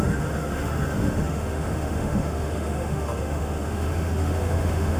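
Toyota Hilux 4x4 driving over a rough off-road track: a steady low engine drone under a rumble of tyres and vehicle noise, with a few faint knocks.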